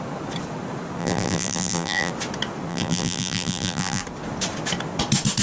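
Rapid light hammer taps on a hardened steel pin held in locking pliers, driving it down through a flywheel into the crankshaft. The taps come in three quick runs of sharp metallic clinks with a short ring, starting about one and a half seconds in.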